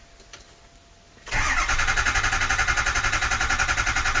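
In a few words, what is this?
diesel engine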